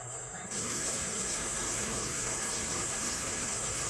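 Mazda Tribute engine idling with a steady low hum, starting about a second in, under a loud high buzz of cicadas.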